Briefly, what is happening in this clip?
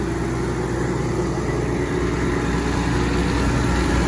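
Timberwolf TW150DHB diesel wood chipper running at a steady speed, a steady hum with no wood being chipped.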